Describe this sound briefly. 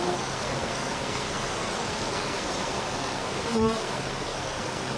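Honeybees from an opened hive buzzing steadily.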